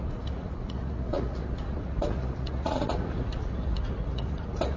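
Scattered sharp clicks and taps, about five in all, one short cluster near the middle with a brief ringing pitch, over a low steady hum.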